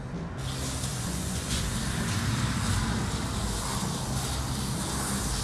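Aerosol solvent spray can hissing steadily as it flushes diesel fuel out of a wheel bearing; the spray starts about half a second in and holds without a break.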